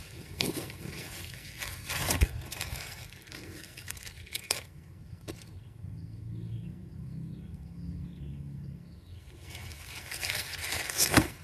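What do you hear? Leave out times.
Leaves and vines rustling and crackling as a hand pushes through dense leafy vines, with scattered sharp snaps and handling knocks. In the quieter gaps, faint high chirps repeat several times.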